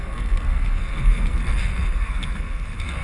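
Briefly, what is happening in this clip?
Wind buffeting the microphone over a steady hiss of sliding over snow.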